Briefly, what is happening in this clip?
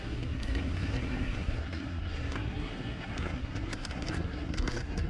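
Mountain bike rolling along a dirt trail: wind buffeting the microphone over a steady low tyre rumble.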